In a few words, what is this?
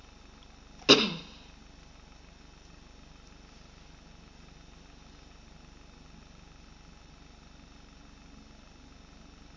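cough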